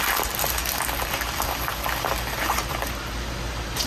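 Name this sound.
canvas handling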